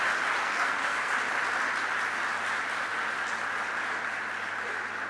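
Audience applauding steadily, the clapping slowly dying away near the end.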